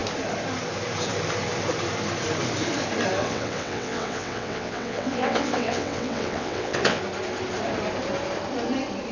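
Indistinct chatter of several people in a room, with an electric sewing machine stitching and its motor humming steadily underneath.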